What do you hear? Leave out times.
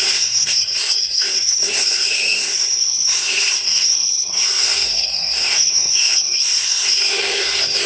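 Screw flight cold rolling machine running.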